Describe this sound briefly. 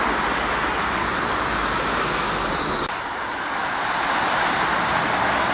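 Road traffic noise from buses and cars driving through a junction, mostly engine and tyre noise, with abrupt changes where the clips cut.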